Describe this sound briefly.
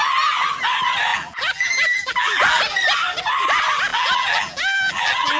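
Dog yelping and shrieking in fright at a fake stuffed tiger: a dense, unbroken run of short high cries.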